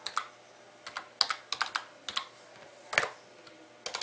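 Typing on an HP computer keyboard: a dozen or so keystrokes in irregular small clusters, the loudest about two and a half seconds in.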